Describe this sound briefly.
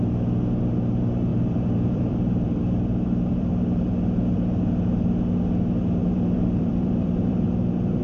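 Steady drone of a Cessna 310's twin piston engines and propellers heard inside the cabin in flight: an even, low hum made of several fixed tones that stays unchanged throughout.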